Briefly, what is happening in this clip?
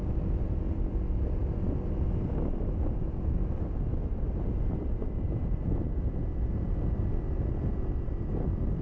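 Kawasaki Ninja 250 parallel-twin engine running at a steady cruise, heard from the rider's seat. Heavy wind buffets the microphone over it as a dense low rumble.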